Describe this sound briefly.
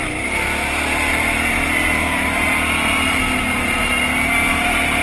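ATV engine running as it is ridden, its pitch rising and falling with the throttle, under a steady hiss.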